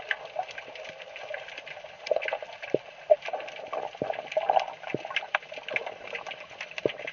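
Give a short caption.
Underwater reef crackle: a dense, steady crackling of many small clicks, with a few louder pops scattered through.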